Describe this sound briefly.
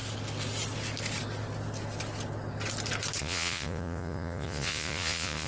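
Close mouth sounds of a person chewing a burger, with scattered crackly ticks from the paper wrapper being handled, over a steady low hum.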